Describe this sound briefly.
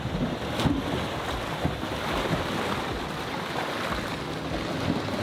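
Toyota Hilux pickup's engine running hard under load as it claws up a muddy slope, its tyres spinning and flinging mud, heard as a loud, continuous rush with a few sharp knocks.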